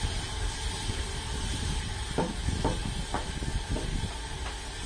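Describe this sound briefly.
Sawmill machinery running with a steady noise.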